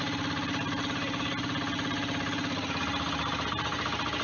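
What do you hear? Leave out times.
Small inboard engine mounted in a wooden fishing boat's hull, running loudly and steadily during a test run.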